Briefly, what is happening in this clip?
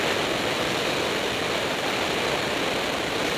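Single-engine propeller airplane in flight on approach, its engine and propeller drone mixed with heavy wind rush over an outside-mounted microphone; a steady noise whose level eases slightly over time as power comes back for landing.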